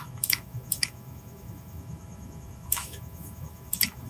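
Sharp clicks of a computer mouse and keyboard: a quick run of clicks in the first second, then a single click about three seconds in.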